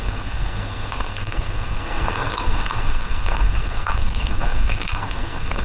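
A person biting into a peeled banana and chewing it with the mouth full, with many small scattered mouth clicks.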